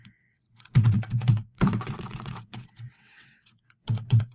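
Typing on a computer keyboard: a quick run of keystrokes about a second in, a pause, then another run near the end.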